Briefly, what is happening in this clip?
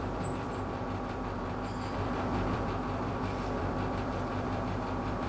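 Steady mechanical hum of room equipment: a constant low drone with a faint higher tone over even noise.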